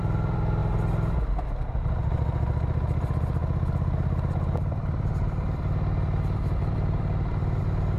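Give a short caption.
Ducati Scrambler's air-cooled L-twin engine running steadily under way.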